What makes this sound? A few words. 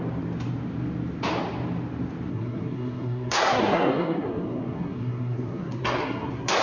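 pistol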